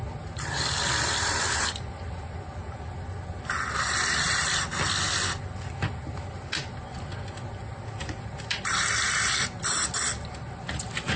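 Aerosol carburetor cleaner sprayed through a straw nozzle into the fuel ports of a Honda GL1500 Goldwing carburetor, in several short hissing bursts of one to two seconds, blowing the passages clear.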